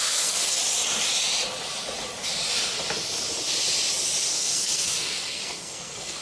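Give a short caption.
Narrow-gauge NA class 2-6-2 tank steam locomotive moving slowly, steam hissing from its open cylinder drain cocks.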